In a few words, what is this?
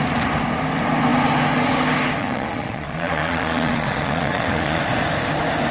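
excavator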